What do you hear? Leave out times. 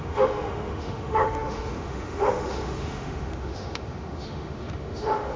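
A dog barking.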